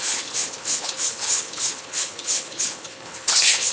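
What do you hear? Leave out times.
Hand trigger spray bottle of Simple Green cleaner being pumped over an engine, a sharp squirt at each squeeze.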